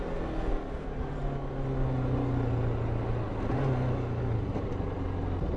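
Motorcycle engine running at a steady pitch while riding, over an even rush of noise; the engine note eases off after about four and a half seconds.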